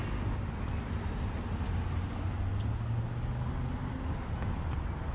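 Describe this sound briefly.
Steady rumble of congested road traffic running close by.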